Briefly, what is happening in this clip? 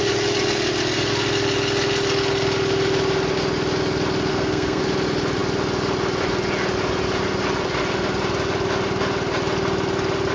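Rol-Air gas-powered air compressor running: its small gasoline engine turning the belt-driven pump at a steady speed with an even, regular pulse.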